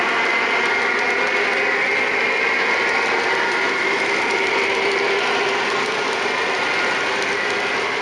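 O-gauge model freight train hauled by a Lionel GE hybrid locomotive running on three-rail track: a steady whir of motor and gears with the rolling of many cars' wheels and faint irregular clicking.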